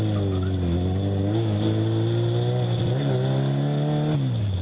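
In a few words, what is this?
race car engine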